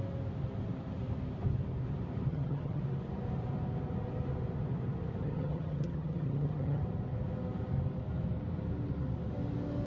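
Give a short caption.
Car engine and road noise heard from inside the cabin at expressway speed.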